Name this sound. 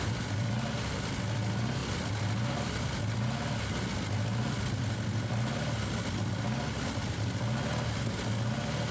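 car engine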